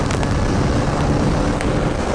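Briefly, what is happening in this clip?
BMW G310GS's single-cylinder engine running hard at high revs, pulled toward the top end at speed, its steady note creeping up and dipping briefly a few times, under heavy wind rush on the helmet microphone.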